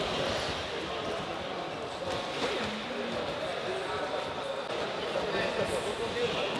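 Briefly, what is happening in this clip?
Freestyle wrestling practice on gym mats: repeated thuds of bodies and feet hitting the mats, mixed with overlapping, indistinct voices of the wrestlers and coaches.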